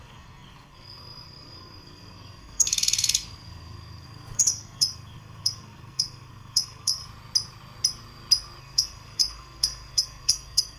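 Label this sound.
lovebird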